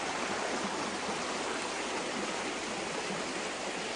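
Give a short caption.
Shallow rocky creek running and rippling over stones.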